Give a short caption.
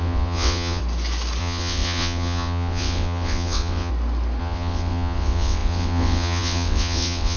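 Tissue paper crinkling and rustling in irregular bursts as it is folded back from a pair of sneakers in a cardboard shoe box, with the odd scrape of cardboard, over a steady low hum.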